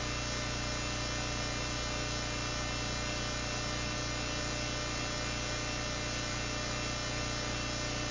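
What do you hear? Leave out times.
Steady electrical mains hum with a buzz of many evenly spaced overtones, unchanging throughout, with no other sound over it.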